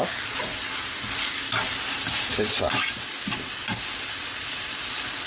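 Spaghetti with kimchi and tuna sizzling in a frying pan while it is tossed with a spatula, with a handful of short scraping strokes against the pan.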